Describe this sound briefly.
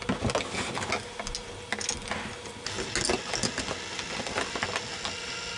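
K'nex ball machine running: plastic balls clicking and clattering along the tracks and lifts in irregular rattling bursts, over the faint steady hum of its motor driving the lifts.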